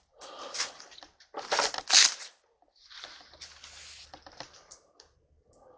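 Footsteps crunching over debris on a floor: a few uneven crunches, the loudest pair about one and a half seconds in, followed by softer shuffling and rustling.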